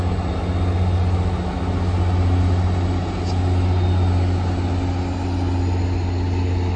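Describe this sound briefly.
Commuter rail diesel locomotive running with a loud, steady low drone as it moves a train of bilevel coaches slowly through the yard.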